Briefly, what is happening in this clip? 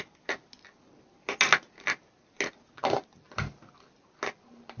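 A baked clay cup coated in white khadi clay paste being snapped apart by hand and bitten: scattered sharp cracks, clinks and crunches.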